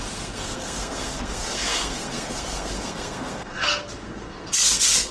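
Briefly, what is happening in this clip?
A cloth wiping over the dried base coat on a car door panel in a few long rubbing strokes.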